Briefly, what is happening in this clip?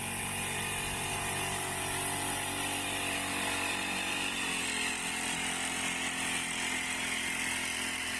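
Small engine of a motorised backpack crop sprayer running steadily while the lance mists pesticide.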